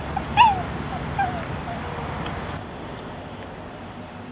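A small dog whining, a few short calls that fall in pitch, all within the first two seconds.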